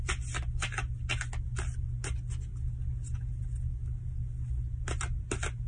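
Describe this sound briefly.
Tarot cards being shuffled by hand.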